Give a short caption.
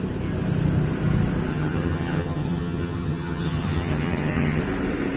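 Street traffic passing close by on a wet road: motor scooters and a minibus drive past with engines running.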